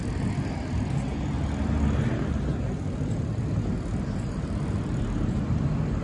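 Steady low rumble of road traffic on a city street.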